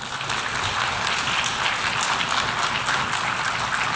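An audience applauding: a steady wash of many hands clapping.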